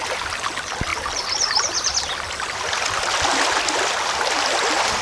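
Shallow river water flowing, with the splashing of a person wading through it knee-deep.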